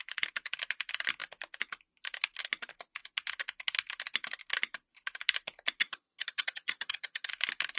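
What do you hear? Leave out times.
Fast typing on a mechanical keyboard with Zeal Clickiez 40g switches in their tactile form, MT3 PBT keycaps on an FR4 plate in an aluminium case: a dense run of key clacks.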